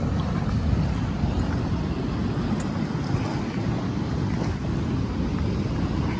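Steady low roar of fast-flowing canal water, with wind buffeting the microphone.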